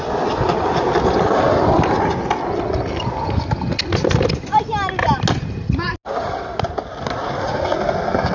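Skateboard wheels rolling on the concrete of a skate bowl, with sharp clacks of the board; the loudest clacks come a little before four seconds in and again about five seconds in.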